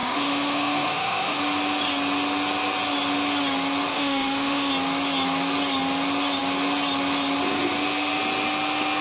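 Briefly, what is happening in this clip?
A few light clicks of handling.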